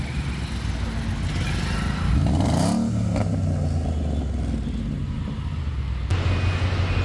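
Car engine running steadily with a low drone, with a brief rise and fall in engine pitch about two and a half seconds in.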